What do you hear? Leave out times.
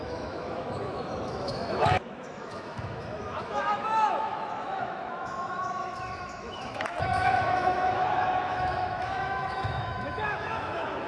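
Game sound of an indoor basketball game: the ball bouncing on the hardwood court under a steady murmur of spectators' voices echoing in the gym.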